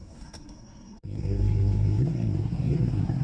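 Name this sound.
vehicle engine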